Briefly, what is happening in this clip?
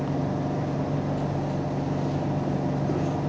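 A train running steadily.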